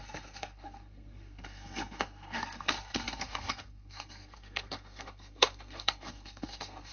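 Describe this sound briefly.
Shredded lettuce rustling and a paperboard burger box being handled and its lid folded shut by hand, with scattered small clicks and taps.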